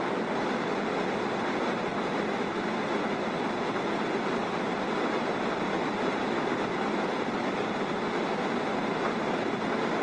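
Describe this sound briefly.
Steady cabin noise inside a Boeing 737-800 on approach with flaps extended: an even rush of airflow and engine noise with a faint high whine over it.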